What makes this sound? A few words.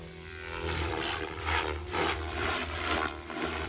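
RC helicopter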